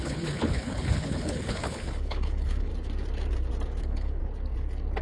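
Vehicle driving on a road covered in volcanic ash, with road and tyre noise and scattered small clicks. About two seconds in, a steady low rumble sets in.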